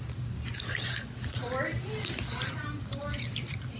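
Someone chewing snack food close to the microphone, with small wet mouth clicks, over a steady low hum; faint voices are heard briefly in the middle.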